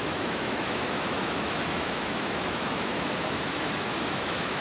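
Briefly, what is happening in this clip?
Wind blowing through forest trees.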